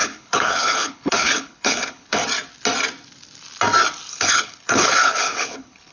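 Metal spatula scraping across the bottom of a frying pan in about ten quick strokes, lifting crisped fat and cooked-on bits, with hot fat sizzling.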